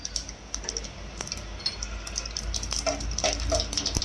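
Mustard seeds crackling and popping in hot oil in an aluminium pot, a tempering of mustard and cumin for pickle. A steel spoon stirs and scrapes the pot in the second half, where the clicks come thicker.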